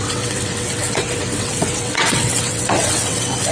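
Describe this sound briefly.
Wooden spatula stirring and scraping thick mashed-potato masala in a frying pan, with faint sizzling.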